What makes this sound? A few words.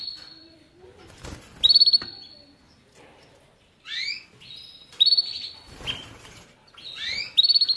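canary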